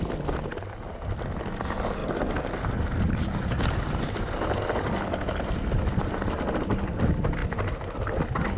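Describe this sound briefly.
Mountain bike riding over a rough trail: tyres on rock and the bike's parts rattling, a constant stream of small knocks and clatter.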